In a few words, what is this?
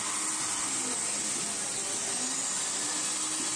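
bonding machine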